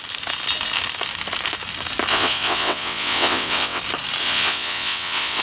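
Small campfire of thin dry sticks crackling, with irregular sharp pops and snaps over a steady hiss.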